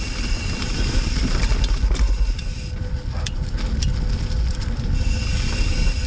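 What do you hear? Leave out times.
Hardtail mountain bike descending a dirt trail at speed, with steady wind rumble on the action camera's microphone and the rush and rattle of tyres and bike over the ground.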